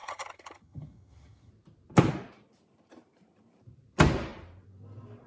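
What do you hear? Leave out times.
Wooden mahogany-and-maple wall cabinet being hung on its wall fasteners.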